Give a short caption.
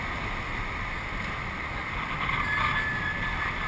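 Steady wind and rolling rumble from riding fast over pavement, with a few short clicks.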